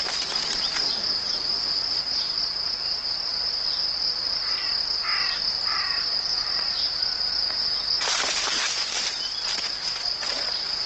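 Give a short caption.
Field insects chirring in one steady, high, unbroken trill.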